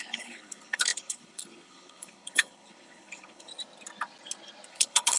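Scattered light clicks and taps with faint rustling from a clothes-drying ceiling hanger being handled: its steel rods, fittings and rope knocking and sliding, with a quick cluster of sharper clicks near the end.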